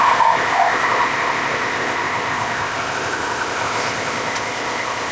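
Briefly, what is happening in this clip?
Ferrari California's V8 pulling away under hard acceleration.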